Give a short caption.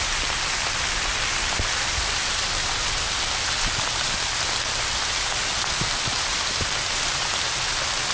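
Steady rain falling: an even, continuous hiss of drops, with a few sharper single drop hits standing out now and then.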